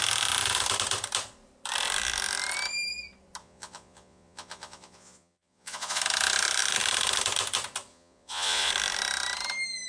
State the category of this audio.
Sound effects > Objects / House appliances